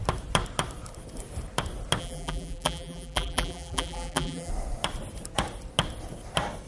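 Chalk tapping and scraping on a blackboard as words are handwritten: a run of sharp, irregular clicks, a few each second.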